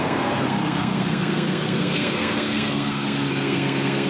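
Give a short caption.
A motor vehicle engine running steadily with an even, low hum.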